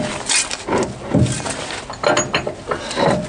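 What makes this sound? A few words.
metal parts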